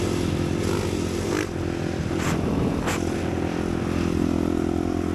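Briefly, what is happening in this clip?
450 cc single-cylinder four-stroke supermoto engine running under way.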